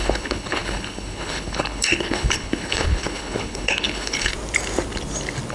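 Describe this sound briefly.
Close-up chewing of a piece of melon: wet crunches and small mouth clicks.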